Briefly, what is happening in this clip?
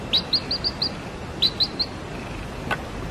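Baby chick peeping: short high cheeps in quick runs of several at a time, with brief pauses between runs. A faint hiss behind them cuts in and out abruptly.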